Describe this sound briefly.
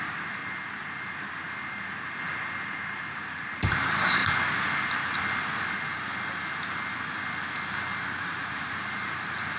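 Scattered sharp clicks of a computer mouse and keyboard.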